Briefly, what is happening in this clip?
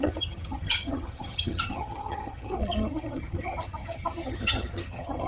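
A flock of chickens clucking, with a few sharp clicks scattered among the calls.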